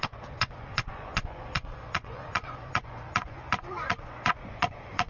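Sharp knocks or strikes repeated at an even pace, about two and a half a second.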